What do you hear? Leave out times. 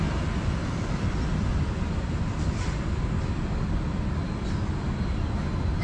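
Steady roadside traffic rumble.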